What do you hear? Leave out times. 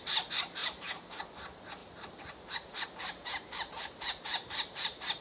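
European green woodpecker nestlings begging for food at the nest hole.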